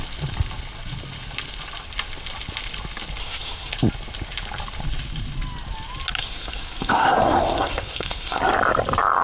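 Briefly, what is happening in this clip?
Underwater sound through a camera housing.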